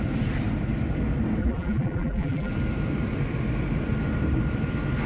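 Steady road and engine noise of a car driving at highway speed, heard from inside the cabin, with a thin steady high whine running through it.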